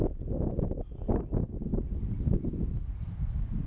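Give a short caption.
Digging a plug out of grassy turf with a hand digger and bare hands: irregular scraping, tearing roots and crumbling dirt close to the microphone, with wind rumbling on the mic.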